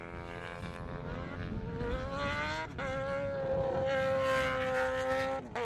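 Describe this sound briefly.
A drag-racing vehicle accelerating hard down the strip.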